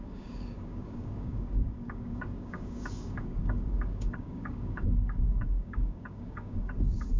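Car turn-signal indicator ticking steadily, about three ticks a second, for several seconds inside an electric hatchback's cabin, over the low rumble of road and tyre noise.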